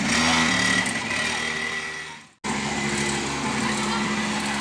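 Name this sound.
pocketbike engine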